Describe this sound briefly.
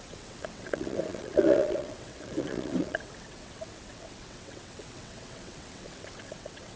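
Muffled water noise from a camera held just below the sea surface: a steady low wash.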